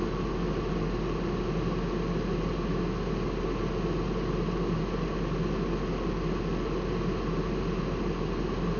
Sound effects > Objects / House appliances
MACHAppl-MCU Heater, Turn On, Run, Off Nicholas Judy TDC
A heater turning on, running and turning off.
run, turn-on, turn-off, heater